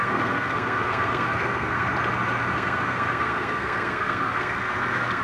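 Model railway train running on the layout: a steady electric motor whir over a low hum, with faint occasional clicks.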